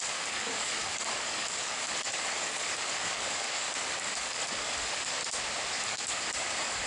Soft rain falling in my garden.
night, rain, soft